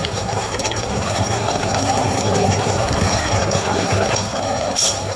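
Potato wedges and onion paste sizzling and bubbling in hot oil in a kadai, a steady frying sound, with one sharp tap about five seconds in.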